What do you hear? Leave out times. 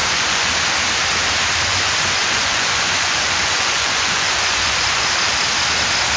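Water rushing down the face of a concrete weir spillway, a steady, even hiss.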